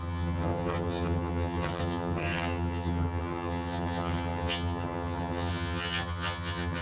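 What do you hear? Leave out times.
Metal knocks and clanks as a steel exhaust pipe and band clamp are fitted under a Jeep.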